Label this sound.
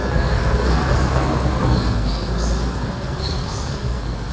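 birds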